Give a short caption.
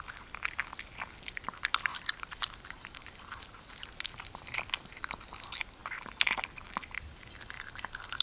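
A maltipoo crunching dry kibble from a plastic bowl, close-miked: a steady run of crisp bites and chews.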